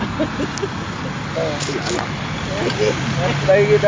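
People talking over outdoor background noise, with a steady low hum near the end.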